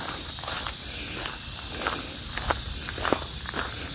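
Footsteps of a person walking over grass and a dirt track, with a steady high-pitched chorus of insects behind.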